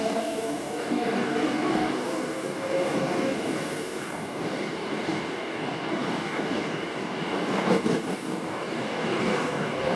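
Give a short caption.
A Hankyu commuter train passes close at speed.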